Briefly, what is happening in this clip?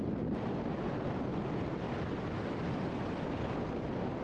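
Wind rushing hard over the microphone of a camera held at a moving car's window, mixed with road noise.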